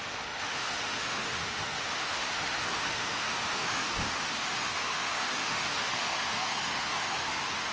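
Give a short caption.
Heavy rain falling steadily, heard through a doorbell camera's microphone.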